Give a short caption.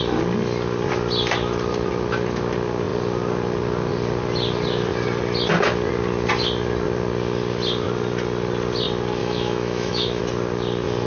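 Vacuum cleaner motor running with a steady hum.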